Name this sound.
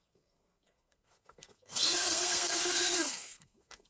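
router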